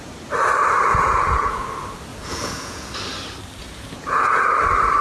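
A woman taking slow deep breaths through her nose, one nostril pressed shut with a finger, as a calming breathing exercise. Two strong breaths about a second in and near the end, each starting suddenly and fading, with fainter breaths between them.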